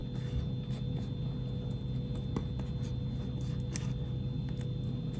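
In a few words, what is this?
pastry brush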